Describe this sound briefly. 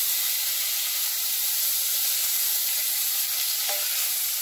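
Basmati rice and toasted vermicelli sizzling in hot oil in a stainless steel saucepan while being stirred with a wooden spoon: the rice being toasted in the oil before the stock goes in. A steady sizzle.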